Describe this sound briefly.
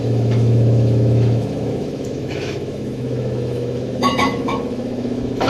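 A metal spoon knocking and scraping against a metal kadai of curry.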